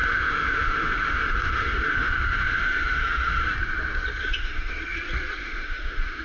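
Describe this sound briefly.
Electric go-kart motor whining under way, its pitch rising and falling with speed through the corners over a low rumble.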